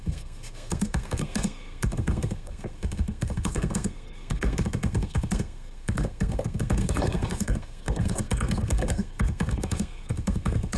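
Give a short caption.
Typing on a laptop keyboard.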